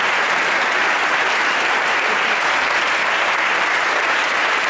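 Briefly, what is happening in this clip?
Audience applauding steadily, a dense even clapping that holds at the same level throughout.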